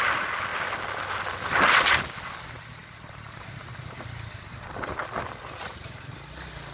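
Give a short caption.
Motorcycle engines running steadily while riding, with wind noise over the microphone.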